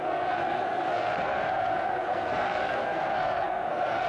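Basketball arena crowd chanting in unison, a loud, steady, sustained sound.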